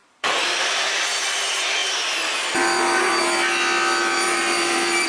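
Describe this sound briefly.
Table saw cutting a thin strip of wood.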